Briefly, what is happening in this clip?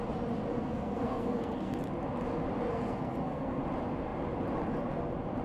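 Seoul Metro Line 5 train running, heard from inside the carriage.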